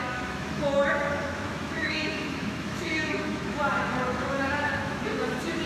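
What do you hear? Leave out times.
A woman's voice singing, with several long held notes.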